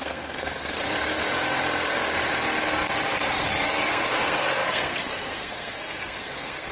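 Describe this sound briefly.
Police escort motorcycle and black sedan driving slowly away across cobblestones.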